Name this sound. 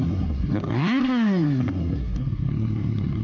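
motorcycle exhaust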